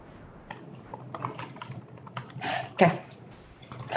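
Typing on a laptop keyboard: a quick, uneven run of key clicks, with one louder knock about three seconds in.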